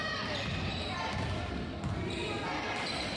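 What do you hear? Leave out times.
A basketball bouncing on a hardwood gym floor as players dribble, with indistinct voices of players and spectators calling out in the echoing gym.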